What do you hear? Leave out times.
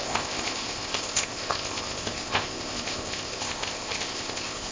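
Hot oil still sizzling steadily in the pan after the burner is turned off, with a steel spoon scraping and clicking now and then as the fish-roe bhuna is spooned into a serving bowl.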